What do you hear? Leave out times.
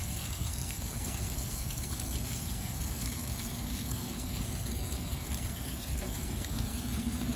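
Steady rush of running water, trickling and splashing into a pond.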